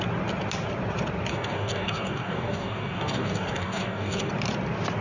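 Origami paper being pressed and creased by hand: faint rustling and scraping with a few small clicks, one sharp click about a second in, over a steady low background hum.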